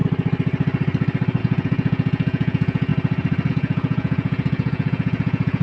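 Small fishing boat's engine running steadily, with an even, rapid pulse of about ten beats a second.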